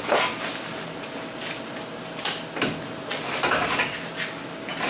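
Irregular metal clinks, scrapes and rattles of a front brake caliper and its hardware being handled at the wheel hub as the caliper is taken off and hung out of the way.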